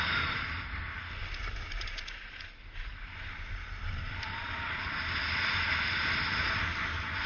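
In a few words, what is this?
wind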